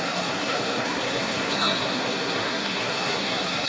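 Two metallic clinks as a steel rod knocks against the inside of an upright steel pipe while it is lowered in, a small one a little under two seconds in and a louder, ringing one near the end, over a steady hiss.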